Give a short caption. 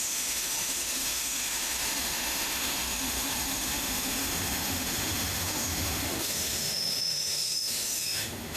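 Norfolk Southern diesel freight locomotive passing close by with its engine rumbling.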